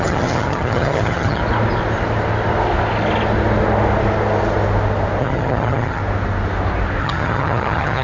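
Steady outdoor background of a low hum and even rumble, like distant traffic, with a few faint bird chirps.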